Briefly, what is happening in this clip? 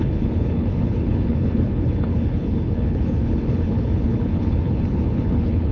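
Cabin noise of an Airbus A321-211 on final approach, heard from a window seat beside the wing: a steady, even rumble of airflow and its CFM56 engines with a faint low hum.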